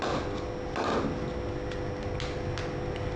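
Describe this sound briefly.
Hands handling a small cylindrical tube.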